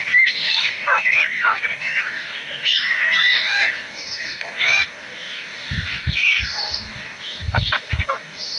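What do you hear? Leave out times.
Flock of rose-ringed parakeets feeding on grain, giving scattered short chirps and squawks.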